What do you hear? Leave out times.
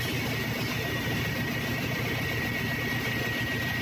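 Steady machinery drone in a ship's engine room.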